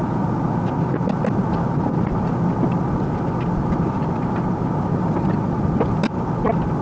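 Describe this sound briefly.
Scattered clicks and knocks from hands and tools working on an e-bike's front hub-motor wheel.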